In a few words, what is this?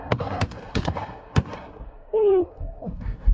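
shotgun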